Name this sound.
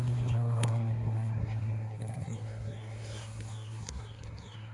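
rumble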